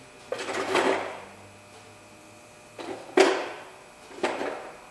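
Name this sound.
brake parts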